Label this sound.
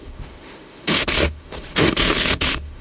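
tyre scraping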